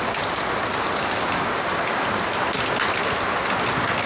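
Rain on a tin roof, with water pouring off the roof edge: a steady hiss with scattered sharp drip taps, one louder about three seconds in.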